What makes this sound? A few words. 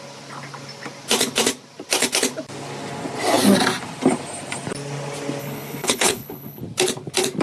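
nail gun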